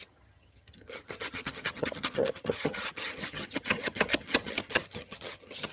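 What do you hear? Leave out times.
A cloth headliner in a car being scrubbed by hand with a towel, a dry rubbing in quick repeated back-and-forth strokes.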